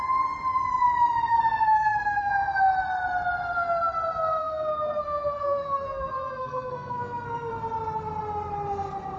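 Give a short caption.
Fire engine siren: a single long wail that rises briefly.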